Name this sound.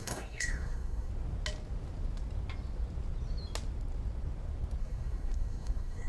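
skewers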